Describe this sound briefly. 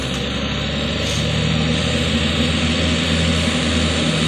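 Yanmar EF 494 tractor's diesel engine running steadily as the tractor works a muddy rice paddy.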